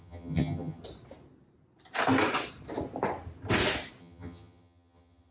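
A kitchen drawer being opened and pushed shut while a spoon is fetched: a soft thump, then a few knocks and rattles, the loudest a sharp clatter about four seconds in.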